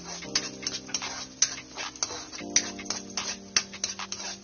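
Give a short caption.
Metal ladle scraping and knocking against a wok in quick, irregular strokes while garlic and ginger sizzle in hot oil.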